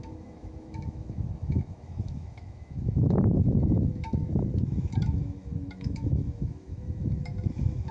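Scattered light chime-like tinkles, a short pitched ping about every second, over low rumbling wind noise on the microphone that swells loudest about three seconds in.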